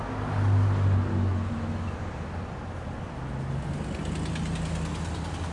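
Motor vehicle engine running nearby in street traffic: a low steady hum whose pitch shifts about halfway through.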